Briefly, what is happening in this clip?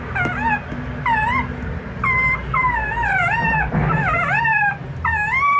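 Brazilian terrier whimpering: a long run of high-pitched whines that slide up and down in pitch.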